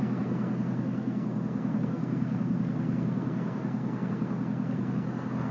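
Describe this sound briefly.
Motorboat engine running steadily with a low, even hum, over a steady rush of water along the hull.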